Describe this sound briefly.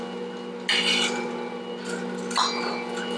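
Electric mixer motor running steadily while it creams butter and honey granules, with about five sharp cracks and clinks as eggs are cracked against a small bowl and beaten.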